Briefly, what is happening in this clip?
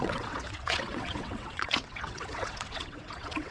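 Kayak paddle strokes: the blades dipping and dripping water in a run of small splashes and clicks.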